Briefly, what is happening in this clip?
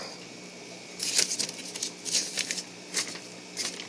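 Intermittent small handling noises: brief rustles and clicks a few times.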